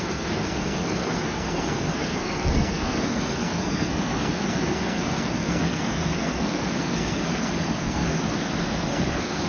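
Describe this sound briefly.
Waterfall plunging down a rock face into a pool, a steady loud rushing of falling water.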